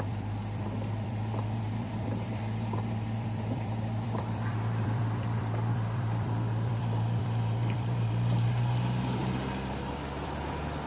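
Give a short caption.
Car driving on a wet, rain-soaked road, heard from inside the cabin: a steady low engine and road drone with the hiss of tyres on wet pavement.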